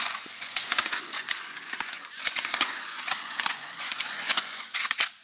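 Skateboard wheels rolling over rough concrete, with many sharp clacks and knocks from the boards. It starts abruptly after a moment of silence and gets quieter near the end.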